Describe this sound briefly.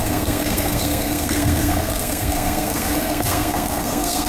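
Steady trickling of a small decorative water fountain over stacked stones, with a low steady hum and a few faint knocks.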